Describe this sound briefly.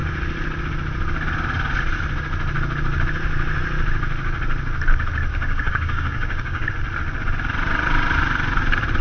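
Dirt bike engine running while riding a rough dirt track. The engine note rises and falls with the throttle, with louder swells several times along the way.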